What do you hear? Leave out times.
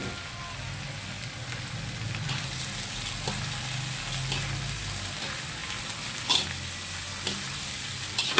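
Noodles stir-frying in a hot wok: a steady sizzle.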